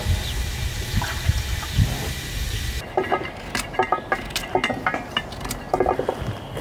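A steady hiss for about three seconds. It then cuts off and gives way to a small kitchen knife peeling raw potatoes by hand: a quick, irregular run of short sharp scrapes and clicks as the blade cuts through the peel.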